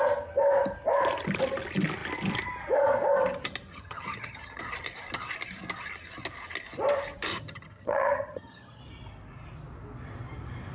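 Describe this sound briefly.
A dog barking.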